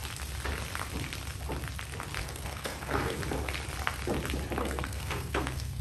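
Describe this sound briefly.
Workers scraping and brushing a corrugated sheet-metal roof: a steady crackling hiss with irregular sharp scrapes.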